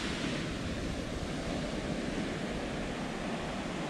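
Ocean surf breaking and washing up a sandy beach in a steady wash of noise, with wind on the microphone.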